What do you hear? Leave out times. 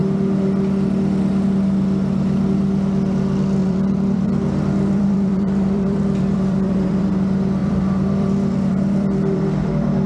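Lawn mower engine running steadily at a constant speed: an even, unbroken drone with a low rumble beneath.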